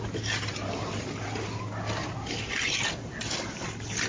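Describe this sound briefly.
Irregular short scrapes of a steel trowel smoothing wet concrete.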